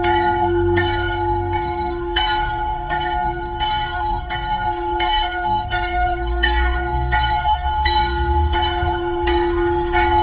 roder, church, bells
The sound of the noon church bells recorded from across the street on a windy late summer day. Some cars passing by on the stoney road.
Roder, Kirche, Glocken
Das Geräusch von der Mittagsglocke der Kirche, aufgenommen von der Straße gegenüber an einem windigen, spätsommerlichen Tag. Einige Autos fahren auf der steinigen Straße vorbei.
Roder, église, cloches
Le son du carillon de midi à l’église enregistré depuis l’autre côté de la rue, un jour venteux à la fin de l’été Dans le fond, on entend des voitures roulant sur la route en pierre.
Luxembourg, 17 September